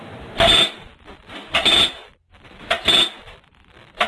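Handmade wooden RotaryMek-12X rubber band machine gun firing four short bursts about a second apart, each a quick rattle of rubber bands snapping off the rotating barrel assembly. The barrel over-rotates a little after each trigger release.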